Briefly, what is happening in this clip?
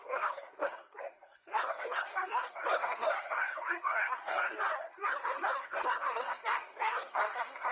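Several dogs barking and yipping rapidly and without let-up, the calls overlapping.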